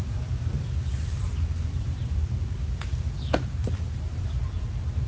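A steady low outdoor rumble, with three light clicks about two and a half to three and a half seconds in as the above-ground pool's parts are handled.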